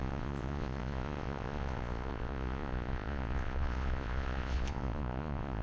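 Street ambience with a vehicle engine running steadily close by, a low, even hum, and a few faint clicks.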